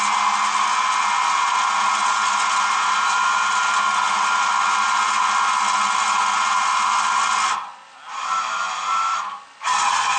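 Steady hydraulic whine and hiss from the rollback tow truck's winch system as its cable is paid out along the deck. It stops about seven and a half seconds in, comes back weaker for about a second, then cuts off near the end.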